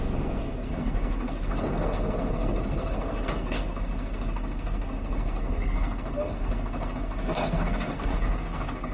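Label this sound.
tractor engine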